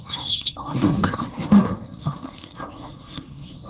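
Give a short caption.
Chicks peeping in many short, falling chirps, with chickens clucking around them. Now and then louder knocks and clatter from the metal sprayer parts being taken apart.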